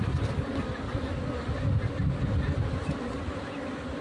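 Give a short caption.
Honeybees buzzing around an open hive, a steady hum.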